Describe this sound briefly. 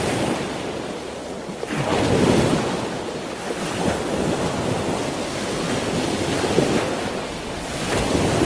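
Ocean surf: waves breaking and washing in.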